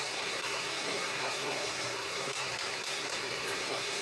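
A steady low electrical hum, like a running fan, with a few short sharp clicks or taps; the loudest come in a quick cluster of about four, about two and a half to three and a half seconds in.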